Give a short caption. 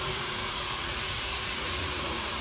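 Handheld hair dryer blowing steadily.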